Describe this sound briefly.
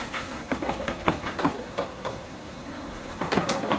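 A sponge being dabbed in acrylic paint.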